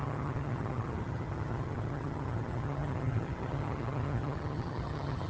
Contención Island Day 7 outer north - Walking to the sounds of Contención Island Day 7 Monday January 11th
The Poplars Roseworth Avenue The Grove Moor Park North Alwinton Terrace
Across the alley
behind a black garage door
the churn and tump of a tumble drier
Stories written in the brickwork of back walls
lintels and sills from coal holes
lost doors
A woman opens her garage door
takes boxes and bags out of the boot of her BMW
she regards me
I greet her
Rooflines
sway-backed between loft extensions.